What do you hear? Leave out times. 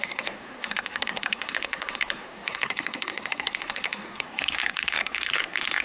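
Typing on a CannonKeys Brutalist v2 1800 custom mechanical keyboard with a metal case and thick, tall sculpted keycaps.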